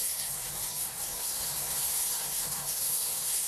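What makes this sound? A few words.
air blow gun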